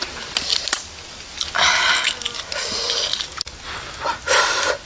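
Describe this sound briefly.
Close-up eating sounds of a person biting and chewing a boiled duck egg: small sharp clicks and smacks of the mouth.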